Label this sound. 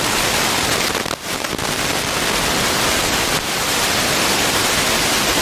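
noise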